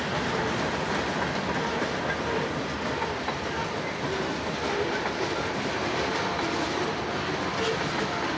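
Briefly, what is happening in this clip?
Diesel freight locomotive HESR 701 sounding its multi-chime air horn in long blasts as it approaches the crossing.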